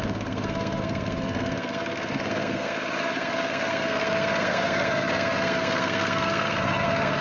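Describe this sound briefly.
Single-cylinder diesel engine of a two-wheel walking tractor running steadily while it pulls a loaded trailer through mud.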